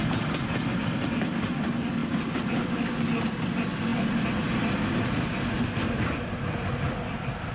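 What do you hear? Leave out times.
ChME3 shunting diesel locomotive passing at close range: a steady diesel engine drone with wheels clicking over the rail joints.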